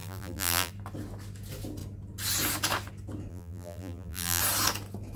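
Sharp utility knife slicing through a sheet of paper: four short papery hisses, a paper-sharpness test of the blade.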